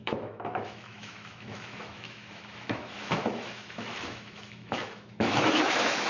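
Rustling and light knocks of packing material being handled inside a cardboard box. About five seconds in comes a loud crinkling of plastic wrap, lasting about a second, as a plastic-wrapped headlight is pulled out.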